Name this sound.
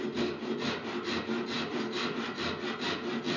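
hand saw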